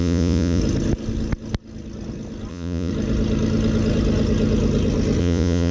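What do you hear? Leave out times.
Modified Nissan GT-R R35's twin-turbo V6 idling through its aftermarket exhaust.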